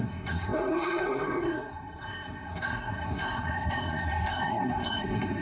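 A diesel freight locomotive's air horn sounds one blast of about a second, about half a second in. Around it a level-crossing bell rings at about two strokes a second, over the low rumble of the approaching train.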